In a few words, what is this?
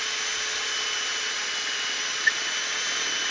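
electric drill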